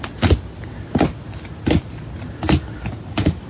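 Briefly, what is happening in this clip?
Rigid plastic trading-card top-loaders clicking against one another as cards are flipped through one at a time.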